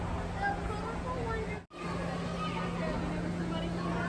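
Indistinct chatter of many voices in a busy indoor space, with no clear words. The sound drops out briefly about two seconds in, and after that a steady low hum runs under the chatter.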